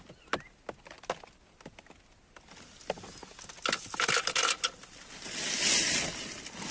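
A dense run of small sharp clicks and plops about four seconds in, as a handful of dry pasta is dropped into a steaming tin-can pot. Just before it come a few light handling clicks, and after it a soft rustle.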